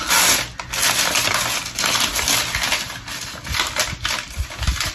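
Scissors snipping through stiff packing paper, with the paper rustling and crinkling as it is pulled open in irregular bursts.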